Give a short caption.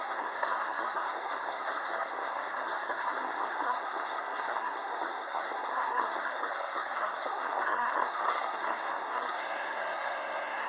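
A stationary 117 series electric train idling at the platform: a steady hiss and hum with a constant high whine from its onboard equipment, and a couple of brief clicks.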